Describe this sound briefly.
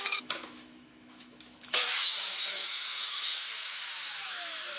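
Electric saws cutting pine boards: a saw motor running steadily.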